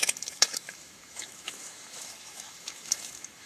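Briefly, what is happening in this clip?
Rubber boots squelching in wet forest mud: a few soft steps.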